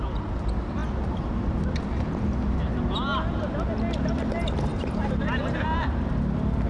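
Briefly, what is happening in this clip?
Footballers shouting short calls across the pitch over steady outdoor background noise.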